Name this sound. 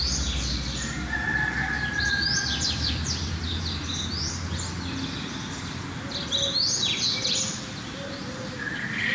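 bird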